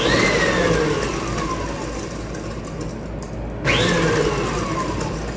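Electric stand mixer running as flour is added to the bowl. Its whine falls in pitch, then starts up abruptly again with the same falling whine about three and a half seconds in.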